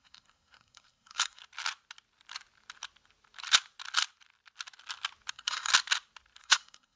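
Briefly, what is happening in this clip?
3x3 Rubik's Cube being turned fast by hand: its plastic layers click and rattle in quick bursts, broken by brief pauses between sequences of turns.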